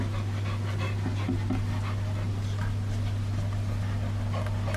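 Steady low hum with faint, scattered taps and scratches over it.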